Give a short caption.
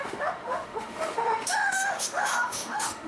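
Three-week-old Irish Wolfhound puppies whining and yipping.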